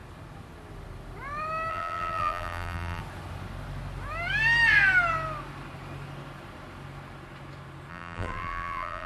Tehran Province, Tehran, Yazdanniyaz, No., Iran - Street cats
14 October 2019, 18:34